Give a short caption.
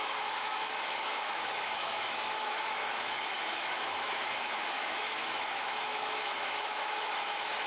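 Handheld electric marble polisher running steadily with a constant whine, its polishing pad rubbing over a wet marble floor.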